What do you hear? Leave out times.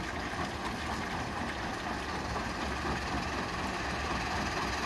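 Jonsson 1208 tracked mobile jaw crusher running under load, with its diesel engine and rock being crushed making a steady heavy rumble. A Volvo 480EL excavator feeding it adds engine noise.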